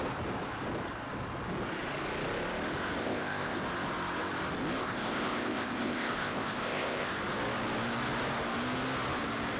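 Dirt bike engine running under throttle on a trail ride, heard from a bike-mounted camera, its pitch rising and falling, with heavy wind rush on the microphone.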